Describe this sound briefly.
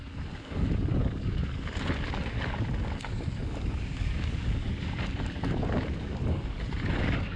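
Wind buffeting the microphone of a camera riding along on a Trek Slash 8 mountain bike going downhill, mixed with the uneven rumble and rattle of the bike and its tyres over rough, rain-wet trail.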